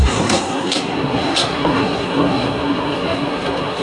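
A few short, sharp knocks and scuffs of a climber's hands and rubber climbing shoes on plastic holds, about three over the first second and a half, over a steady low hum.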